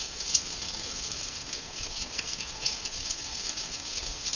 Sound effects > Objects / House appliances
CHAINMvmt-Blue Snowball Microphone, MCU Chains, Rattling, Rustling Nicholas Judy TDC
Chains rattling and rustling.